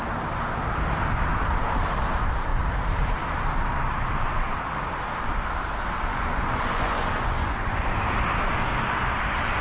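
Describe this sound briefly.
Jet engine of a NASA ER-2 running on the runway, with a steady low rumble and hiss.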